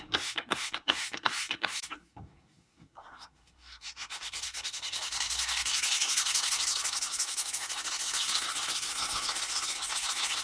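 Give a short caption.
Wet sandpaper rubbed by hand over a flat polished metal part of a tape dispenser, sanding out scratches.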